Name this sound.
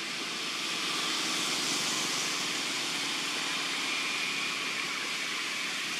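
ambient noise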